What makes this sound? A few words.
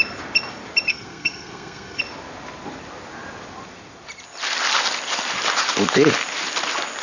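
chirps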